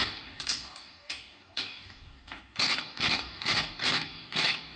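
Airsoft rifle firing single shots, each a short sharp crack. About five come at uneven spacing, then a steady string of about two a second.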